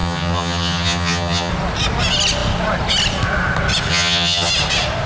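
Birds calling in the open: a string of harsh, quick repeated calls, coming in bunches of several notes.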